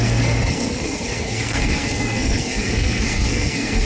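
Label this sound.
motor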